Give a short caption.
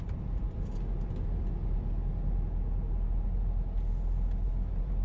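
Car driving along a mountain road: a steady low rumble of engine and tyres, with a few faint light clicks.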